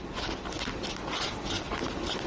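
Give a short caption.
A person chewing food close to a clip-on microphone.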